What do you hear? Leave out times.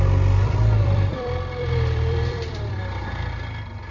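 Diesel engine of a JCB backhoe loader at work, rising and falling as it takes load.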